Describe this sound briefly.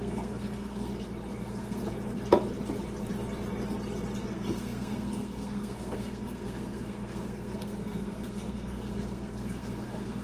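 Steady room hiss with a constant low hum, under faint handling noises as a cardboard gift box is opened and a cloth dust bag is lifted out.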